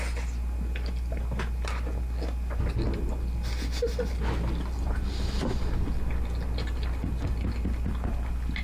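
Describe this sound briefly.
A person slurping udon noodles and chewing them.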